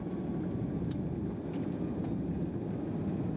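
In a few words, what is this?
jet engine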